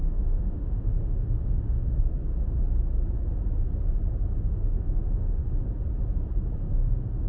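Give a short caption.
Steady low rumble of a car driving at highway speed, heard inside the cabin: tyre and road noise on a slushy, snow-covered highway mixed with engine drone.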